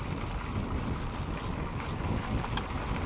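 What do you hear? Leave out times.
Mountain bike descending a loose, rocky singletrack, with wind noise rumbling on the camera's microphone and tyres and frame rattling over stones.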